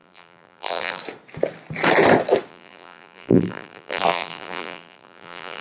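Clear plastic wrap on a product box being torn open, crinkling in several short bursts, loudest about one and a half and four seconds in, with a couple of small clicks between.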